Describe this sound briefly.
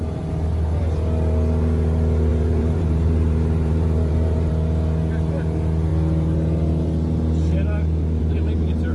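Single-engine piston light aircraft's engine and propeller running at takeoff power through the takeoff roll and climb-out: a steady drone heard from inside the cockpit.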